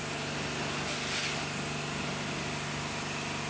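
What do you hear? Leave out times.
A pressure washer running: its motor and pump hum steadily while the spray wand jets water onto a car, with the water hissing and spattering louder in stretches.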